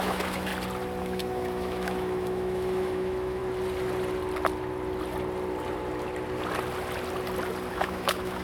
杉福漁港, Liuqiu Township - Tide and Wave
Small fishing port, Tide and Wave, Small beach
Zoom H2n MS+XY
Pingtung County, Taiwan, November 2014